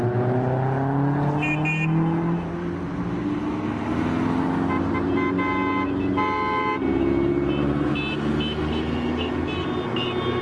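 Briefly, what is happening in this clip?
Car engines revving, their pitch gliding up and down.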